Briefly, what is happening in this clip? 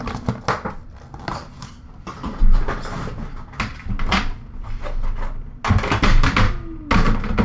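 Wrapping being torn and crinkled off a metal trading-card tin, with irregular clicks and knocks as the tin and its lid are handled and set down on a glass counter.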